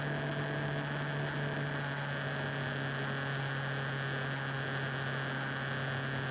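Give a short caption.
Motorcycle engine running at a steady highway cruise, with wind and road noise.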